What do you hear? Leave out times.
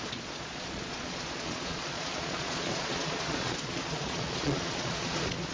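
Heavy rain pouring down steadily in a thunderstorm, an even hiss of downpour.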